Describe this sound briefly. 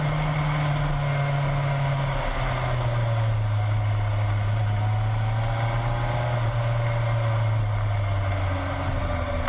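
Motorcycle engine running at steady road speed over a rush of wind and tyre noise.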